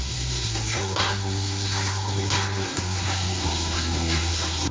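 Food sizzling in a frying pan as it is stirred, with a few scraping strokes of the spatula against the pan.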